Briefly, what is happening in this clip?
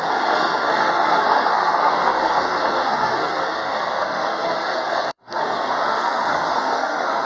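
Steady road and wind noise of a car driving at highway speed, heard from inside the cabin.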